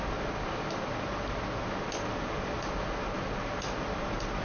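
Computer mouse clicking: about five short single clicks, unevenly spaced, over a faint steady hiss.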